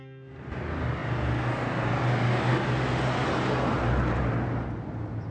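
A car passes by close, the noise of its engine and tyres swelling for about three seconds and then fading away.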